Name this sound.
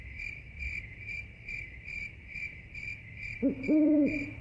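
crickets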